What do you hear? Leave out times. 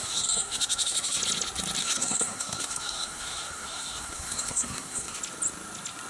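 Tits at a winter bird feeder: a few short, high calls, with bouts of quick pecking and scratching.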